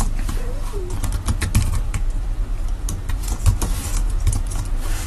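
Typing on a computer keyboard: an irregular run of quick keystrokes and key clicks.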